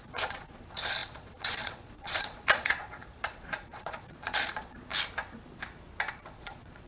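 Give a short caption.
Ratchet wrench clicking as nuts are tightened down on the rocker arm assembly of an air-cooled VW engine.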